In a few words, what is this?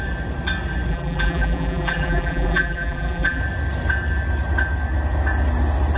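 freight train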